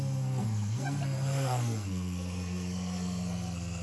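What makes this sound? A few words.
car engine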